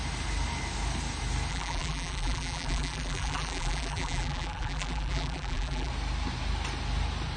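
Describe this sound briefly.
Self-loading concrete mixer's diesel engine running at a steady speed: a constant low rumble under general mechanical noise.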